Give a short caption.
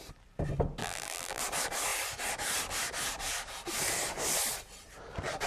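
Sandpaper on a hand sanding block rubbed back and forth along the edges of an oak board, breaking the sharp edges by hand: a series of scratchy strokes, some long and some quick and short.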